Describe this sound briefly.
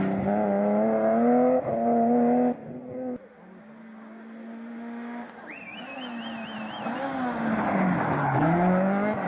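Rally cars driven hard on a stage, one after another: each engine revs up and drops back through the gear changes, with tyres skidding and squealing. Each car's sound cuts off suddenly.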